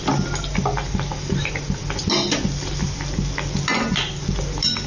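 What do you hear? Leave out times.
Battered bottle gourd slice deep-frying in hot oil in a metal kadai, the oil crackling with sharp pops.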